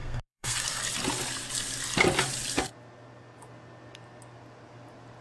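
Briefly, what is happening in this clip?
Kitchen tap water running into a sink in two spells.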